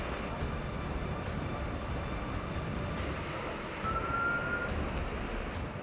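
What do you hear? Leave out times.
Typhoon wind and driving rain, a loud steady rush with a deep rumble underneath.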